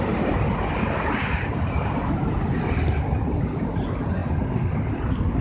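City street traffic noise from cars on a wide avenue, with a low rumble of wind buffeting the microphone.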